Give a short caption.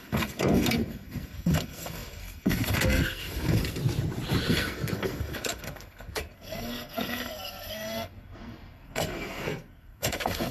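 Handling noises from a van's cab door and cab: a string of knocks and clicks.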